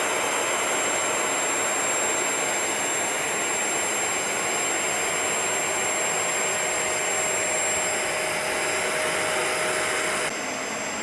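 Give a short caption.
Bissell ProHeat 2X Revolution Pet Pro carpet cleaner running as it is pushed over carpet: a steady, loud suction-motor whine with a rushing hiss.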